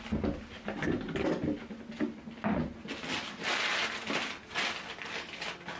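Clear plastic accessory bags crinkling as they are handled and set down on a table, with small knocks as items touch down. The longest and loudest crinkling comes about three and a half seconds in.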